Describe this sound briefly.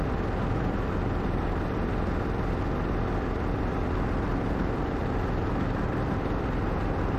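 Miniature ride-on replica of a Class 91 InterCity locomotive running steadily along the track: a constant low drone with rumbling running noise, no change in speed.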